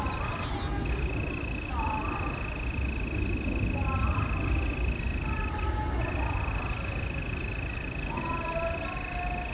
Nangang Park, Taipei - Nangang Park
The park's natural sound, Distant sound truck broadcasting, Aircraft flying through, Rode NT4+Zoom H4n